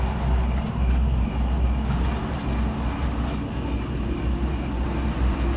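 O gauge model train running along the track: a steady low rumble.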